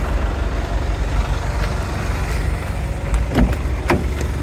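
Jaguar XE driver's door unlatched and swung open, two short clicks about half a second apart around three and a half seconds in, over a steady low rumble.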